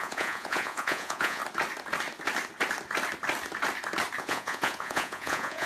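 A small group applauding: many hands clapping in a dense, steady, uneven stream.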